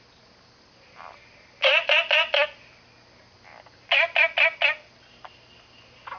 Frogs chirping, at the Hostel
Zoom H2n MS+XY